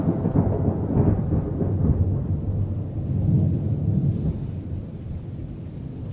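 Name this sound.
thunder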